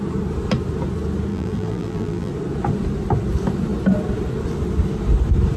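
Honeybees buzzing in a steady hum, with four sharp clicks scattered through the middle and a few low thumps near the end.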